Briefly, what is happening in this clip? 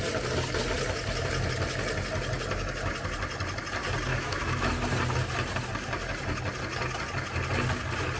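Motor-driven meat grinder, turned by a belt and a large pulley wheel, running steadily with a low hum as its auger crushes dry biscuits through the cutting plate.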